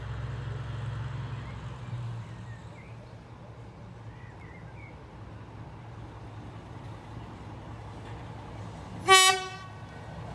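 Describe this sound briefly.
Small diesel shunting locomotive.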